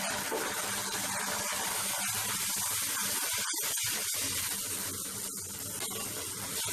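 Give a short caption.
Atta puri deep-frying in hot oil in a steel kadai: the sizzle starts suddenly as the puri goes into the oil and keeps up steadily while it fries and puffs.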